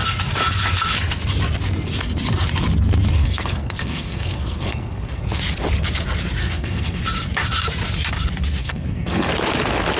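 Bristle brush scrubbing a foam-covered aluminum engine block from a Porsche Boxster 986, in uneven bursts of strokes with short pauses between them.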